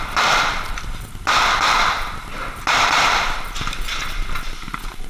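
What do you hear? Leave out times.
Nylon backpack being handled and packed.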